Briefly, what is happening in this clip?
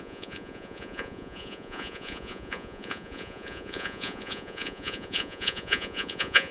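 Hands handling a paper towel and thermistor leads over a printer's fuser roller: irregular small clicks, taps and rustles, with a few louder clicks, over a faint steady hum.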